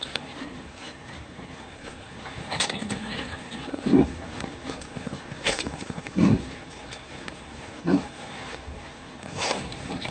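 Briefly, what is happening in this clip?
A nutria (coypu) biting into and chewing a whole apple close to the microphone.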